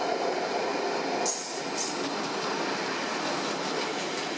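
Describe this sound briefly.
Freight train of bogie tank wagons rolling past at speed behind a diesel locomotive, a steady loud rumble with clickety-clack of wheels over rail joints.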